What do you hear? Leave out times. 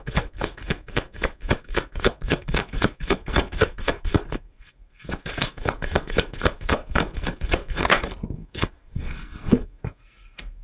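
A tarot deck being shuffled by hand.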